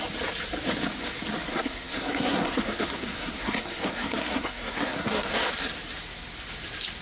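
Hands rummaging in a canvas haversack, cloth and dry birch bark rustling and crinkling irregularly, with a sharper crackle about five seconds in.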